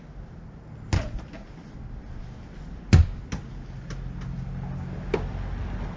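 Small play balls thrown underhand landing with sharp knocks and bouncing: two main knocks about two seconds apart, the second the loudest, each followed by a few lighter bounces. A low steady hum builds in the background about halfway through.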